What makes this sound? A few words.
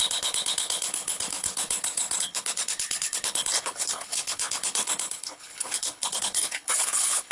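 forging hammer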